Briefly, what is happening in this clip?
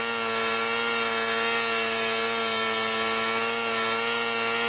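Ducted-fan powerplant of a V-Bat 3.0 model tail-sitter running steadily as it holds an autonomous hover, its pitch wavering slightly.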